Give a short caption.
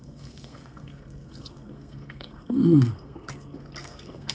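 A person chewing a sandwich up close, with soft wet mouth clicks throughout.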